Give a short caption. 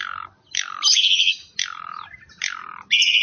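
Javan pied starling (jalak suren) singing loudly and almost without pause, a fast medley of short whistles, chirps and slurred notes broken by stretches of harsh, rasping chatter.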